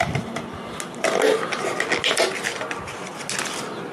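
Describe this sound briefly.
Irregular clicks and knocks of kitchen utensils and containers being handled while a marinade is put together.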